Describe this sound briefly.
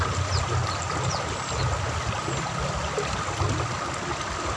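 Water flowing and trickling along a concrete irrigation channel, a steady, even rush of running water.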